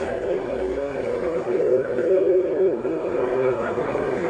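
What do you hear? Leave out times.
Motorcycle engine of a homemade dune buggy driving over dirt.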